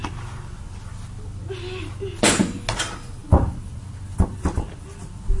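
A basketball thudding several times at uneven intervals, heard from a distance, with the loudest thud about two and a half seconds in.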